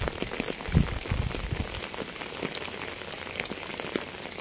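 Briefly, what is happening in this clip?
Steady rain falling.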